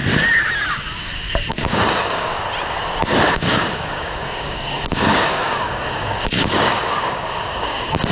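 A 25-shot, 200-gram consumer firework cake firing vertical shots that break into brocade stars. Sharp reports come about every second and a half, several in close pairs, with a steady hiss between them.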